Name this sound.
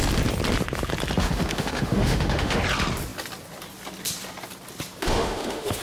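gunfire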